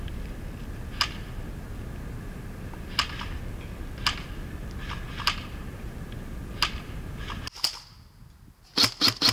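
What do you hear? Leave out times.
Airsoft guns firing.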